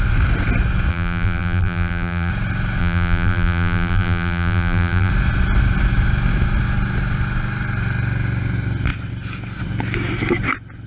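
Harley-Davidson Ultra Classic's V-twin engine running steadily at cruising speed, with wind and road noise, recorded on the moving bike. Near the end come a few sharp clicks and knocks, then the sound briefly drops away.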